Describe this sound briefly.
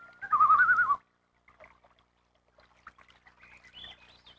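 Common loon calling: two short quavering tremolo calls.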